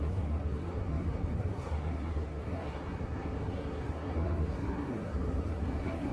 plaform underground, Alexanderpl., Berlin, Germany - U-Bahn U8 platform 10pm
Deutschland, 11 February 2017, ~22:00